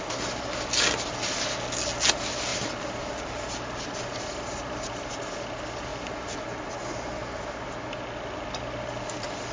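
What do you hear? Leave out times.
A small wad of cotton rubbing and scrubbing across a cordless phone's button circuit board, cleaning it with isopropyl alcohol.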